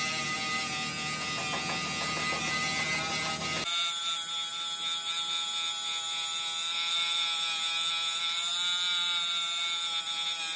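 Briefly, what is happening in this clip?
Steady, high whine of workshop power tools running.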